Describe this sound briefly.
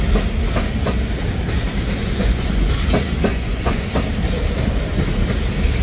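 Freight train tank cars rolling past, steel wheels clacking over the rails with a steady low rumble and frequent sharp clicks.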